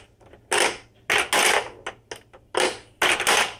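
Sharp, irregular plastic clacks of a Screwball Scramble marble-maze toy being played, as its buttons and levers are worked and the steel ball knocks through the obstacles. A quick run of small clicks comes near the end.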